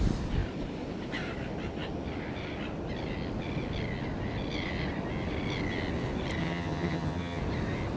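Steady rush of surf and wind on the microphone. From about two and a half seconds in, a bird calls in a run of short repeated cries.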